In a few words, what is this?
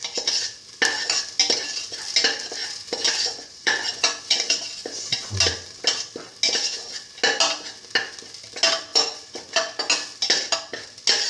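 spatula stirring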